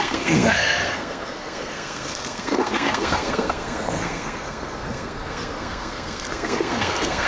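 Water moving around a paddled wooden dugout canoe, with wind on the microphone, and a few short vocal sounds coming and going.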